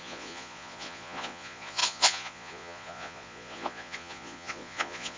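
Scattered short, sharp metallic clicks and clacks, the loudest pair about one and a half seconds in: a CZ 75B 9mm pistol being handled as it is loaded and made ready and holstered.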